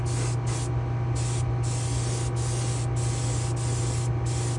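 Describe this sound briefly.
Gravity-feed airbrush hissing as it sprays paint, the hiss cutting off briefly many times as the trigger is let off and pressed again, over a steady low hum.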